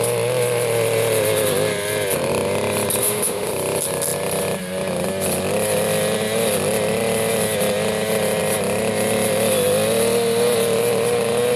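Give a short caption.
Petrol backpack brush cutter running at high speed with a metal blade cutting tough carpet grass, its engine note wavering up and down as the blade takes the load.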